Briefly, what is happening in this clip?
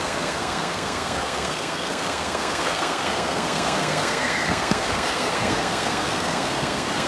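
Sea water washing and lapping against rocks.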